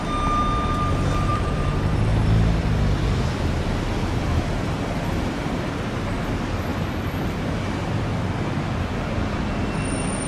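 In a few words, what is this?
road traffic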